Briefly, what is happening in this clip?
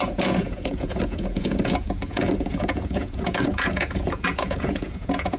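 Close handling noise of fingers pressing thin ink tubes into a small metal tube holder on an inkjet cartridge: irregular soft clicks, taps and scuffs of plastic and metal.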